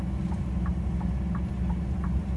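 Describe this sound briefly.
Car driving on a concrete test track: steady engine drone and road noise.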